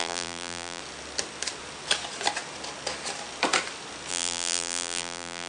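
Cardstock being handled on a craft mat: scattered light taps and paper clicks as the card panel is set down and shifted, with a soft rubbing swish a little past the middle as it is smoothed and pressed onto the card base.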